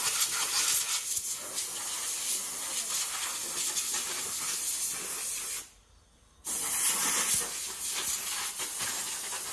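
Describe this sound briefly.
Compressed-air blow gun blasting into a car's engine bay, a loud steady hiss of air.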